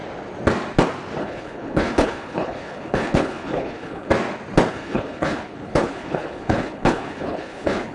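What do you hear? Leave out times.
A 200-gram consumer fireworks cake (Wheelie) firing a long string of shots.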